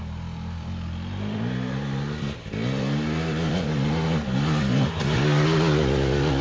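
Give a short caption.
KTM 300 XC-W two-stroke single-cylinder dirt bike engine running under a rising and falling throttle as it is ridden over a rough trail.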